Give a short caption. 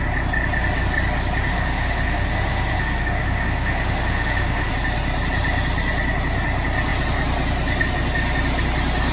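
Diesel fire engine idling with a steady high whine.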